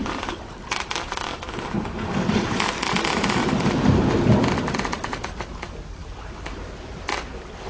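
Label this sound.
waves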